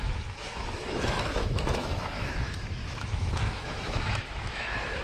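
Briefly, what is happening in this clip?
Pivot Firebird mountain bike descending a dry, loose dirt and gravel trail at speed: tyres rolling and crunching over stones, with wind rumbling on the mounted camera's microphone and scattered knocks and rattles from the bike over bumps.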